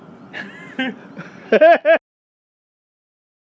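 A person laughing in a few short bursts over faint outdoor background, ending in a quick run of three; then the sound cuts off abruptly to silence a little over one and a half seconds in.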